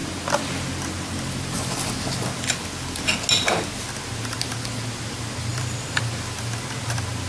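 A few faint clinks and taps of a metal spoon against a ceramic noodle bowl, the loudest about three and a half seconds in, over a faint low hum.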